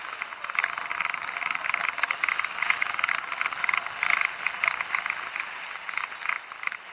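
Rapid, irregular clicking and rattling from a moving bicycle rolling over a rough, muddy road, with no engine heard.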